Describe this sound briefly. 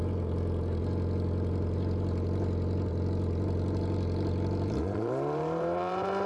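Drag-racing superbike engines at full throttle, pitch climbing and dropping back at each upshift as the bikes accelerate down the strip. Later an engine holds steady revs.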